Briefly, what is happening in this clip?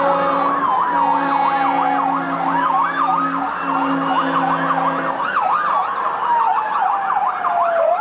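Police car and ambulance sirens passing: a wail sweeping slowly up and down overlaps a fast yelp.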